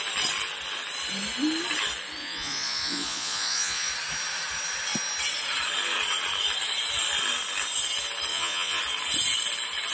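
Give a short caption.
Handheld electric angle grinder working on large ceramic floor tiles.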